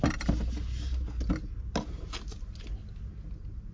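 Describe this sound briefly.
Plastic shaker-style drink bottle being handled.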